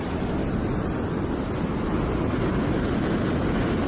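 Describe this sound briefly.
Ocean waves.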